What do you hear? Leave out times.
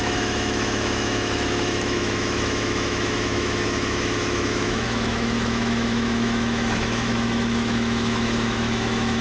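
Car crusher's engine and hydraulic pump running steadily while the press holds down a stack of flattened cars.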